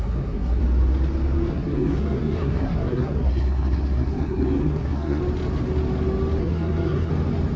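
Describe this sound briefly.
A 2008 MAN 16.240 Designline bus's diesel engine heard from inside the moving bus, over steady road rumble. The engine note rises and falls as the bus pulls away and eases off.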